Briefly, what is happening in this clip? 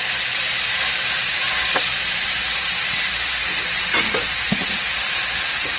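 Steaks sizzling steadily in butter in a hot electric skillet that has just been unplugged. A metal fork clicks a few times against the meat and pan.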